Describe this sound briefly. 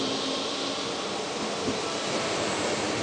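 Steady rushing noise of a boat-building fabrication hall, an even hiss with no separate knocks or rhythm.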